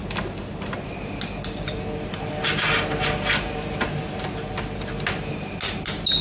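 Light clicks and taps of a metal teaspoon against fluted metal tart tins and the baking tray as apricot jam is spooned into the pastry shells. A few sharper clinks come near the end, one ringing briefly.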